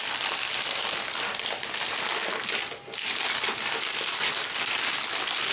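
Clear plastic bag of model-kit sprues crinkling as it is handled and turned over, with a brief lull about halfway.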